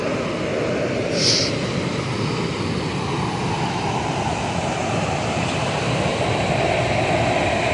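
Steady rushing of water pouring over a low river dam, growing slightly louder near the end, with a brief high hiss about one and a half seconds in.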